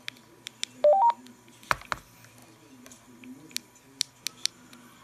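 Keypad clicks from a Hytera PT580H Plus TETRA handheld radio as its menu keys are pressed. About a second in, the radio gives a short rising three-note beep, and two heavier knocks follow.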